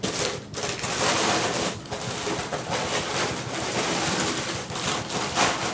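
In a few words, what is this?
styrofoam packaging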